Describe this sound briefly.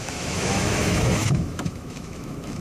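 Rain beginning to hit a car's windows and body, heard from inside the car.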